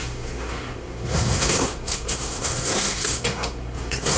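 Hands mixing seasoned chopped pork in a bowl, with irregular scraping and clattering against the bowl. The loudest bursts come about two and a half seconds in and again near the end.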